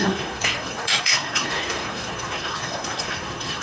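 Metal kitchen utensils clinking against each other or a dish, two sharp ringing clinks close together about a second in, with a few fainter taps around them.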